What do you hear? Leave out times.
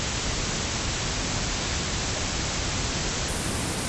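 Steady wind noise rushing over a chest-mounted action camera's microphone on a moving motorcycle, with no engine note standing out.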